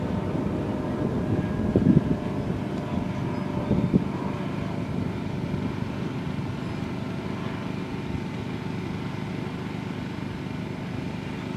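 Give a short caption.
Distant electric RC aerobatic plane, a Plettenberg Orbit 30-10 motor driving through an Adverrun SingleDrive, its propeller giving a steady faint drone and whine that shifts in pitch as it manoeuvres. A few gusts of wind hit the microphone.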